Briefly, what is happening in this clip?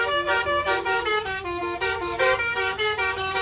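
Indonesian bus 'telolet' multi-tone horns playing rapid stepped tunes almost without pause.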